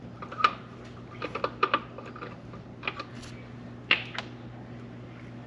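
Light metallic clicks and clinks of steel lug nuts being handled: a freed nut pulled from the impact socket and set down on a concrete floor, about ten irregular clicks in all, over a faint steady low hum.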